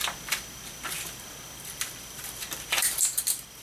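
Metal keys clicking and jingling at a steel tool cabinet's drawer lock as they are handled: a few scattered clicks, with a quick cluster about three seconds in.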